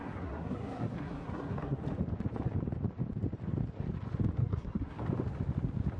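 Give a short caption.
Wind buffeting the camera microphone in uneven gusts, a loud rough rush.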